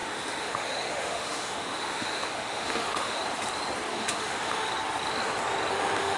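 Crickets chirping, a short high chirp repeating evenly a little under twice a second, with a few scattered sharp clicks. A low steady hum joins about four and a half seconds in.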